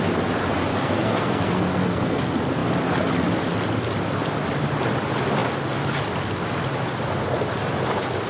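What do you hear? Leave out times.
Outboard motors of center-console boats running at speed through choppy inlet water, with rushing spray and waves and wind buffeting the microphone.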